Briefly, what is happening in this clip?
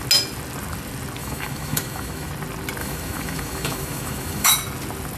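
Metal ladle clinking and scraping against a stainless steel pot while stirring chicken feet in simmering water, over a steady low bubbling noise.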